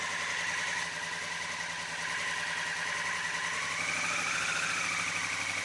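Honda Africa Twin's parallel-twin engine running at low revs as the motorcycle rolls slowly, with a steady high whine above it that rises slightly about four seconds in.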